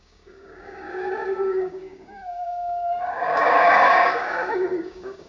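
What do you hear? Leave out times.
Howler monkey howling.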